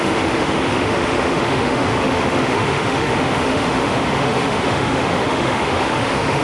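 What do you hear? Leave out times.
Diesel semi-truck engines idling steadily.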